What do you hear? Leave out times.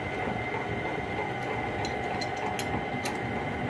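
Metal lathe running: a steady mechanical drone with a whine from the spinning chuck and gearing.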